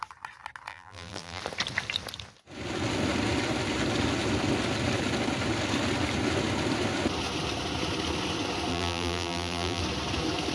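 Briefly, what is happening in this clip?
A few crisp cuts of a knife through raw potato on a wooden board.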